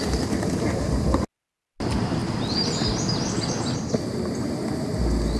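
Small songbirds chirping, with a quick run of high chirps about two and a half seconds in. The sound cuts out completely for half a second just before.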